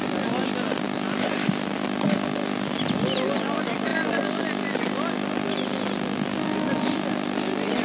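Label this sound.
voices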